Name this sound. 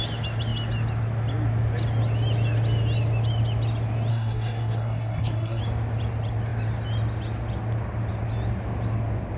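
bird flock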